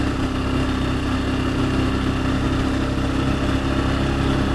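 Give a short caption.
ATV engine running at low trail speed.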